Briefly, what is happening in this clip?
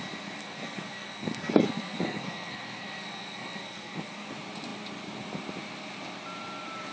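Fire truck engine running steadily.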